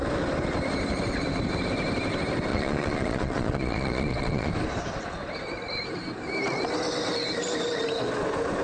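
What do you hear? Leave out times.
Go-kart engine running hard through a lap, its pitch rising and falling with the throttle, with tyres squealing again and again as the kart slides through the corners.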